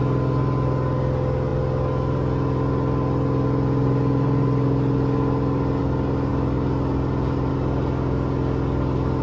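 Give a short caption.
LG front-load washing machine in its high-speed spin, the drum and motor giving a steady hum with a few steady tones above it that hold at one speed.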